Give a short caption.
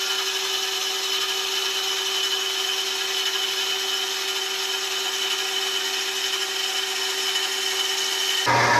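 Horizontal metal-cutting bandsaw running, its blade cutting steadily through two stacked hot-rolled steel bars with a steady whine.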